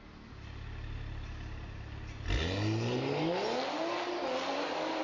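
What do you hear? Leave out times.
Manhart-tuned Toyota GR Supra's turbocharged 3.0-litre straight-six idling steadily.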